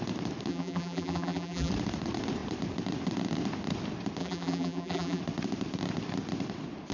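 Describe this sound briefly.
Fireworks display in full barrage: aerial shells bursting in rapid, overlapping bangs with no break, loud throughout.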